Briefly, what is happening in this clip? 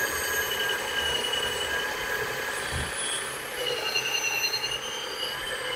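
Ninja food processor running with its beater blade shredding and blending meat for a dumpling filling: a steady motor whine whose high tones waver slightly in pitch.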